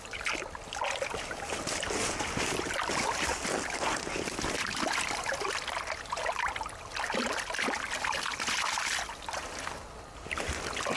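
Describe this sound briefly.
Irregular splashing and sloshing of hands and a hand net in a shallow, muddy puddle as fish are grabbed and scooped out.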